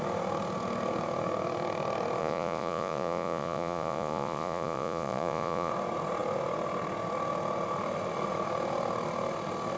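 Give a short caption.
MD 520N NOTAR helicopter in flight close by.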